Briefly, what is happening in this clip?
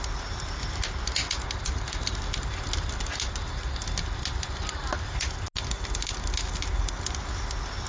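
Wood fire crackling and popping irregularly over a low steady rumble, the logs burning beneath oysters grilling in the shell.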